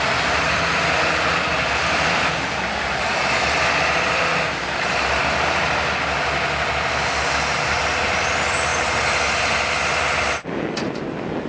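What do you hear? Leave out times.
Heavy diesel engines of cranes and an excavator running steadily, with abrupt cuts between shots.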